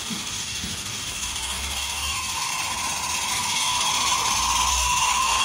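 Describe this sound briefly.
A live-steam garden-railway locomotive hauling a short goods train past: a steady steam hiss with the mechanical running of the engine and wagons on the track.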